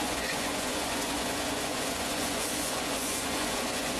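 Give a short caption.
Heavy cardstock being handled and pressed flat by hand.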